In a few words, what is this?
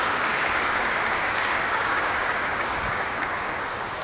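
applause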